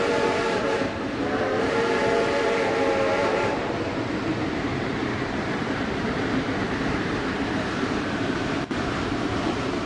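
Steam locomotive's whistle blowing twice: a blast that stops about half a second in, then a second blast of about two seconds. After it, the steady noise of the train running.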